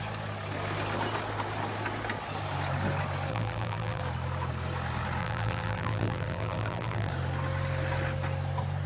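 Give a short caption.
Heavy construction-machine diesel engine running steadily.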